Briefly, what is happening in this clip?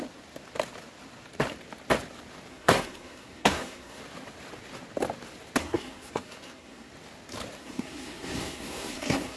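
Machete chopping through leafy plant stalks in irregular sharp strokes, with leaves rustling and crackling as the cut stems are pulled down and gathered.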